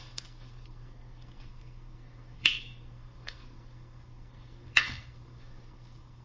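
Snow crab leg shells cracking and snapping as they are broken apart by hand: a few separate sharp cracks, the loudest about two and a half and five seconds in.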